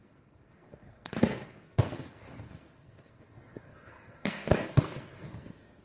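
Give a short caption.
Fireworks exploding.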